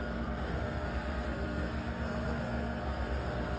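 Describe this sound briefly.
Loader engine running steadily, driving a Flip Screen S45 screening bucket as its drum rotates and sifts soil through the mesh, with occasional light knocks.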